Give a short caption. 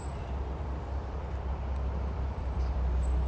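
Low, steady rumble of an approaching train's diesel locomotive, growing slightly louder.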